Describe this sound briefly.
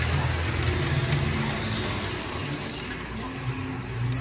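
Model steam locomotive running on layout track: a low motor hum with a rolling hiss of wheels on rail and a few faint clicks, the hiss fading away through the stretch.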